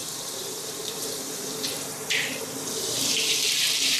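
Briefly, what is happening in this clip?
Hot oil sizzling in a stainless-steel kadai as curry leaves and green chillies fry.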